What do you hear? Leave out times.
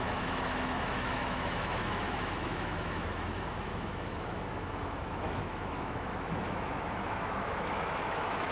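Diesel railcars of the Shikoku Mannaka Sennen Monogatari sightseeing train (JR Shikoku KiHa 185 series) running slowly past at close range. The engines rumble steadily under the wheel noise, and a few sharp clicks come from the wheels crossing the rails.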